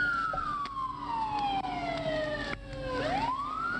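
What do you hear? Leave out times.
Police siren on its wail setting.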